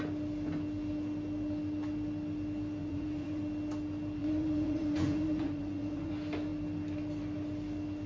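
A steady machine hum at one constant pitch, a little louder for about a second around four and a half seconds in, with scattered light clicks and knocks.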